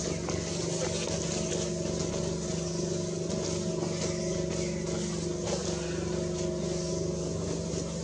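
A steady motor hum of several held low tones that never changes, with a high hiss over it and a single sharp click about a second in.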